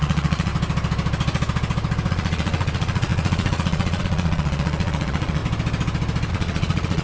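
A small wooden fishing boat's engine running steadily with a rapid, even pulsing beat.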